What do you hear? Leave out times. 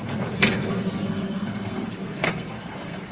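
Small birds chirping in short, high notes over a steady low background hum, with a few sharp clicks from hand-tool work on glass at the bench.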